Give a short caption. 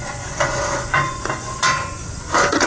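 A metal ladder being handled on a bicycle cargo rack.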